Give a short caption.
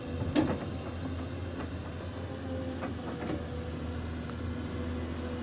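Caterpillar 325C and 325D hydraulic excavators' diesel engines running steadily under digging load.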